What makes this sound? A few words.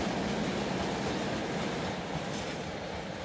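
freight train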